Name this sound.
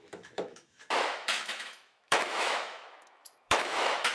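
pistol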